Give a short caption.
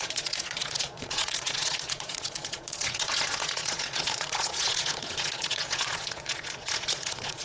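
Clear plastic packaging bags crinkling and rustling as they are handled and opened, in near-continuous bursts with a couple of brief lulls.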